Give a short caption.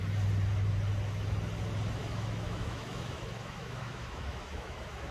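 Small waves washing onto a sandy beach. Under them.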